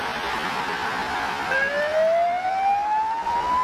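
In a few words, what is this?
siren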